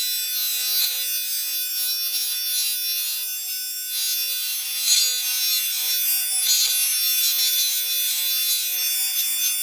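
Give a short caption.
TIG welding arc running with a steady buzzing hiss as filler wire is fed into a ground-out crack in a Volkswagen 1.9 diesel's aluminium cylinder head.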